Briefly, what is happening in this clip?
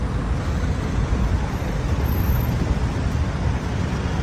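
Street traffic ambience: a steady, low rumble of cars on a city road.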